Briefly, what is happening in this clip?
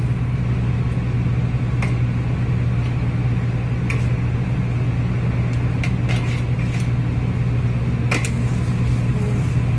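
Metal tongs clicking and scraping on a steel tray, many short clicks, over a loud, steady low machine hum.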